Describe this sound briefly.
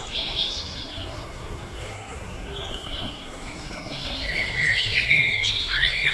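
Wild songbirds singing, phrase after phrase with short gaps between, over a low steady outdoor background.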